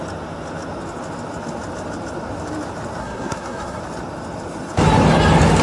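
Steady rumbling background noise from on-location footage, jumping much louder about four and a half seconds in.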